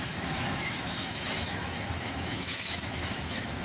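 Passenger train wheels squealing on the rails with a steady high squeal over a rolling rumble, as a diesel locomotive and its coaches pass close by on the adjacent track.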